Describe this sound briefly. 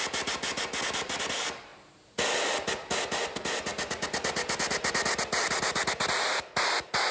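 Restored high-pressure (100-inch wind) organ windchest being tested on wind: its pneumatic pallet action fires in rapid-fire volleys of sharp clacks, like gunfire.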